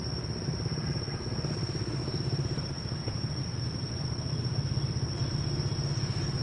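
Steady low rumble of a running engine, even and unbroken, with a constant thin high-pitched whine above it.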